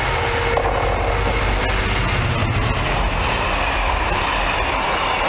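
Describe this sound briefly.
Class 66 diesel-electric locomotive with its two-stroke EMD V12 engine passing close at the head of a loaded timber train. The long rake of log wagons follows, rumbling and clattering over the rails.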